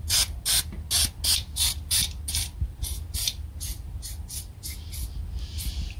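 WD-40 aerosol can spraying in a faint, rapid series of short squirts, about three a second, after a longer opening burst.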